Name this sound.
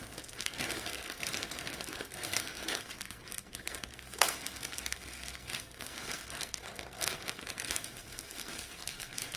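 plastic bag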